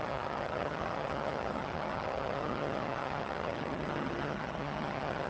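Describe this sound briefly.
Fast river rapids rushing over rocks.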